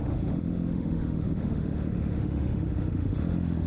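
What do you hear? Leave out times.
Pit bike's 160cc KLX-type single-cylinder four-stroke engine, converted from a two-valve to a four-valve head with a light stage 1 tune and a 30 mm carburettor, running at a steady speed under way. It is on its first ride, with the carburettor not yet tuned.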